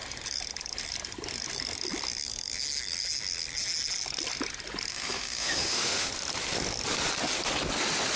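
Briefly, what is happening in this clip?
Ultralight spinning reel being cranked in stretches, its gears giving a rapid fine ticking as a spinner lure is retrieved.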